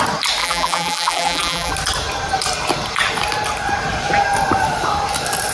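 Chewing and biting on cooked chicken feet, with sharp crunching clicks in the first half.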